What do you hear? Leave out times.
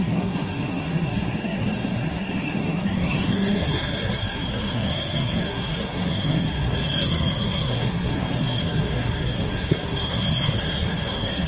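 Kalmar log stacker's diesel engine running under load with a high hydraulic whine while the grapple handles a bundle of logs.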